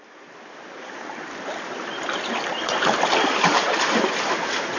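Small stream trickling and babbling over stones: a steady wash of water with lots of little irregular splashes, fading in over the first couple of seconds.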